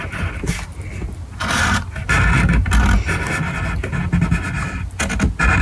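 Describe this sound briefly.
Felt-tip marker scratching faintly in quick, short strokes on a hockey stick shaft as the printed lettering is traced over.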